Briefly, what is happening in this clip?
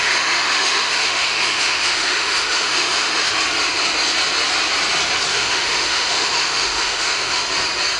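Bachmann large-scale model steam locomotive and its cars running around the track: a steady whirring running noise of motor, gears and wheels on the rails, pulsing slightly and evenly.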